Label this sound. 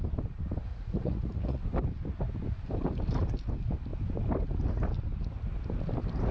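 wind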